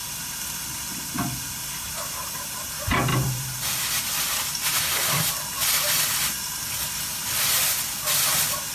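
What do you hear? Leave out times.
Mung bean sprouts steaming and sizzling in their own moisture under a glass lid, in a pan with no oil.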